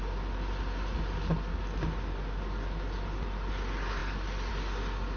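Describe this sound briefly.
Steady drone of an electric fan running.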